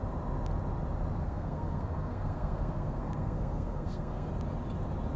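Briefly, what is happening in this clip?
Steady low vehicle rumble heard from inside a car's cabin.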